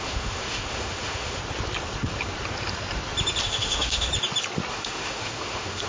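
A person eating with his fingers, with scattered chewing and lip-smacking clicks, over a steady low rumble of wind on the microphone. A short, rapid ticking trill sounds about halfway through.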